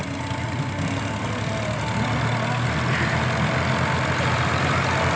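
Two farm tractors' diesel engines running steadily as they pull levelling scrapers through sand, growing louder as they approach.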